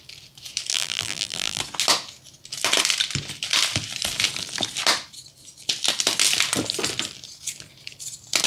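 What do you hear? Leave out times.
Reformed gym chalk crushed and crumbled by hand: crunchy crackling as dry chalk chunks break apart, coming in repeated bursts with short pauses between squeezes.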